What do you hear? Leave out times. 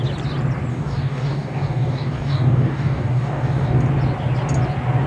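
Outdoor ambience: small birds chirping faintly over a steady low hum and a background hiss.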